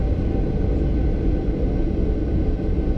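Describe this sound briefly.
Boeing 737-800's CFM56-7B jet engines and airflow making a steady, loud rumble with several held engine tones, heard from inside the cabin.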